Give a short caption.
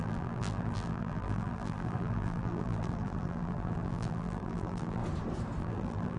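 Alstom Régiolis bimode multiple unit running under diesel power at speed: a steady rumble of engines and wheels on the track, with scattered light clicks.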